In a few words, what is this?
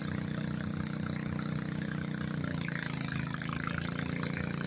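tractor engine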